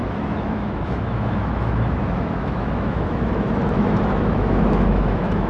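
Steady background rumble of distant motor traffic, swelling a little about four to five seconds in.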